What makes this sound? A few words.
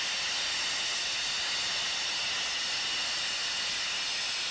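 steam locomotive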